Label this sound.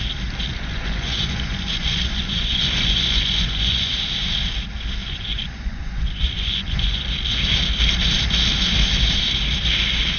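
skiing wind noise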